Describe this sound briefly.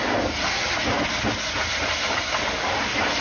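High-pressure washer jet spraying against the steel frame, mudflaps and tyres of a semi-trailer: a steady, loud hiss and spatter of water that flickers slightly as the jet sweeps across the surfaces.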